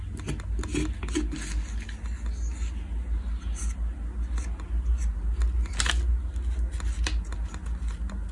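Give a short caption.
Fingers rubbing and pressing sawdust into glue-filled cracks in carved wood.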